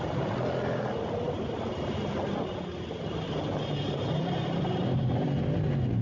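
Motorcycle engines running in a group ride, heard from aboard a Ural UH 750, the engine pitch rising and falling with the throttle over road and wind noise.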